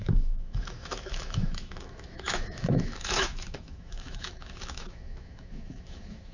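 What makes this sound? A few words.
card pack wrapper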